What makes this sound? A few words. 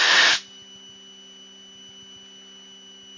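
intercom hum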